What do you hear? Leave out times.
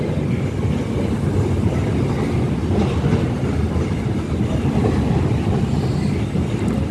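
Container freight train's wagons rolling past on a viaduct, with a steady rumble of wheels on rail.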